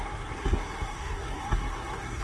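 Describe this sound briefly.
A few clicks.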